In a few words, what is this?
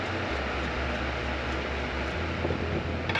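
screwdriver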